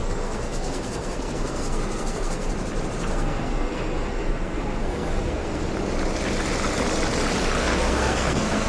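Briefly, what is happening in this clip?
Steady city street traffic noise with a low hum.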